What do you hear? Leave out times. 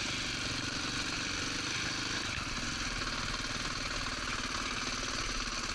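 KTM trail motorcycle engine running at low, changing revs as the bike is ridden up a rough stony lane, heard from on the bike.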